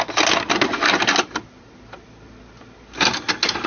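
A VHS cassette going into a four-head VCR's tape slot: rapid plastic clicks and mechanical clatter from the flap and loading mechanism, in a burst over the first second and a half and another from about three seconds in.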